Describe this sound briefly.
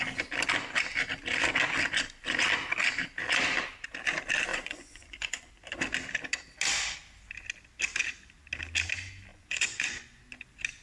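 Rapid plastic clicking and clattering as the moving parts of a one-piece 3D-printed toy toaster are worked by hand, with flaps and parts snapping open and shut.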